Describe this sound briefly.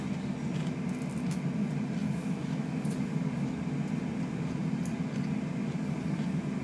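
A steady low mechanical hum, like a kitchen fan, runs on at an even level. Over it come a few faint crisp snaps as cauliflower florets are broken off by hand.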